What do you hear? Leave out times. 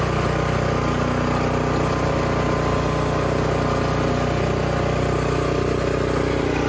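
Predator 224cc (6.6 hp) single-cylinder OHV gas engine, newly fitted to a rototiller, running steadily after its first start.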